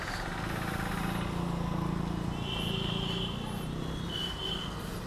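Motorcycle engine running steadily. A thin high tone sounds over it from about two and a half seconds in until about four and a half seconds in.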